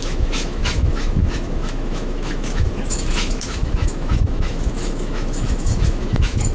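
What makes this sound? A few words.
dog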